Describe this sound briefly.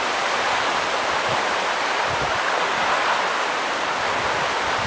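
Steady strong wind rushing through tree leaves, with low bumps of wind hitting the microphone now and then.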